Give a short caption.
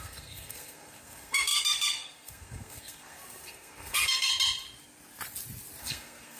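Common moorhen (mandar) calling again and again.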